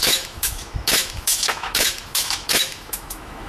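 ICS BLE XAE gas blowback airsoft pistol running on green gas, fired semi-automatic as a string of about a dozen sharp shots, roughly three a second at an uneven pace, each shot with the slide cycling.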